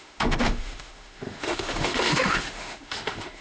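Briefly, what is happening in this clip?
Husky feed bowls being filled by hand: chunks of meat dropped into stacked metal bowls of dry pellets.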